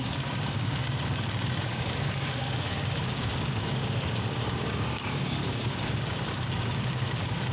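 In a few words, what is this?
motorcycle engine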